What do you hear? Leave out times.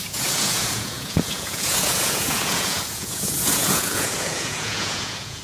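Skis sliding and scraping over packed snow, a hiss that swells in a few waves, with wind rushing on the microphone.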